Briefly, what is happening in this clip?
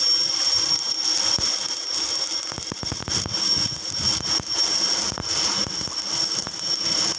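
Stick-welding arc crackling steadily as an electrode runs a bead around a steel shaft where it meets a plate, over a steady high-pitched whine.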